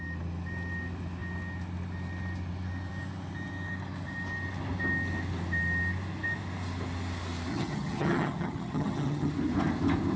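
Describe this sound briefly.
Amphibious excavator with a Komatsu PC200 upper.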